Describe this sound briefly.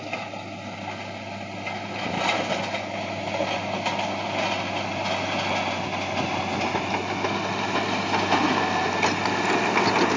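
Komatsu GD555 motor grader's diesel engine running under load while its blade scrapes and pushes the dirt road surface, growing steadily louder as the machine approaches and passes close by.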